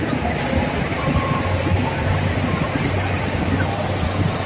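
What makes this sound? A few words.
bird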